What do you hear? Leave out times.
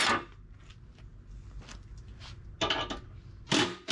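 Cordless impact wrench running in several short bursts as it backs bolts out of a Toyota Tundra's stock front bumper.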